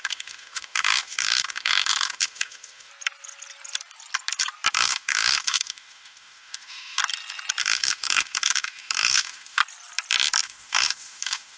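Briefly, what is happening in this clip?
Thin wooden strips handled and fitted into a frame on a wooden workbench: irregular clusters of short clicks, knocks and scrapes of wood on wood.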